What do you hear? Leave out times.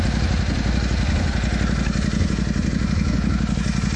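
Ducati motorcycle's twin-cylinder engine idling steadily at the roadside.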